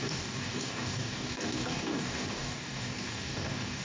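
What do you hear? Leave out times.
Vegetable-stuffed dough pouches deep-frying in medium-hot refined oil in an aluminium kadhai, a steady sizzle.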